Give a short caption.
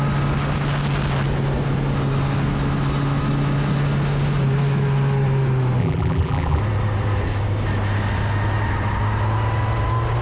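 Open-wheel race car's engine running under load, heard onboard.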